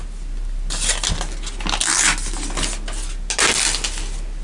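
A paper sheet being torn off a tear-off desk calendar, in three short rips and rustles with the middle one loudest.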